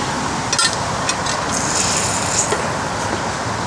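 Small handling noises of a soldering iron and solder wire over an aluminium pan: one sharp tick about a second in, then a few lighter ticks over a steady background hiss.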